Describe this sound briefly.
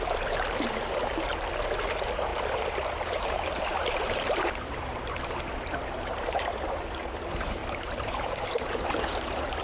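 Shallow river water running steadily over stones.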